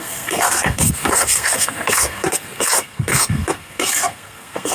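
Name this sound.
spatula scraping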